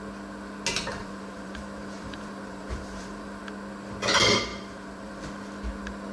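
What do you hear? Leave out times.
A knife clinking and scraping against a red enamelled pot as a baked fruit dish is cut and served, in scattered sharp knocks.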